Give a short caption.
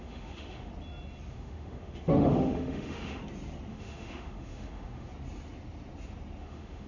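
Heavy truck engines running with a steady low rumble.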